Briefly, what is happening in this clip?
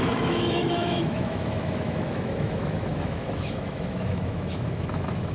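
Steady engine and road noise of a car driving on a mountain road, heard from inside the cabin.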